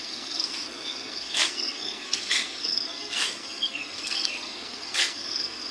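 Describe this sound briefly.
Sand being shovelled by hand into a dump truck.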